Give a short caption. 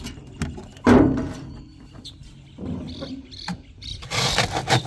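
Hand jab planter (matraca) being handled, with irregular knocks, clacks and scrapes.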